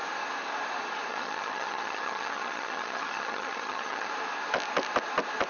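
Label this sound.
door knock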